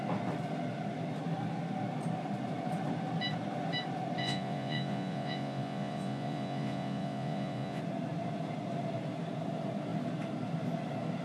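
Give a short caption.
Stockholm metro C20 train running on the rails, heard from on board: a steady rumble of wheels and running gear under a traction-motor whine.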